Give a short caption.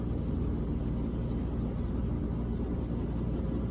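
A steady low background hum, with a crayon scribbling on chart paper.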